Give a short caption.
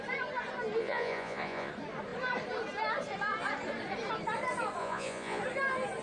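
Speech: actors' stage dialogue, spoken into overhead hanging microphones, with no other clear sound.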